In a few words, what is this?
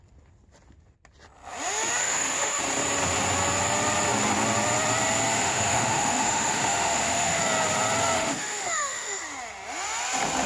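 chainsaw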